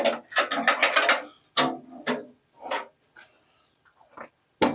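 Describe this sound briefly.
A fluorescent light fixture being taken down from wooden ceiling joists.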